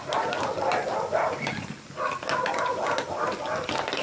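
Many cats eating dry cat food from a shared bowl: irregular rapid crunching and clicking of kibble.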